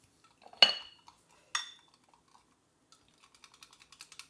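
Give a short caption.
Tableware being handled: scattered light clinks and taps with faint scraping between them.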